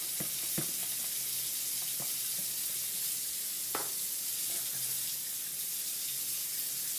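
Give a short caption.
Kitchen faucet running in a steady stream into a plastic tub in a stainless steel sink, filling it with water.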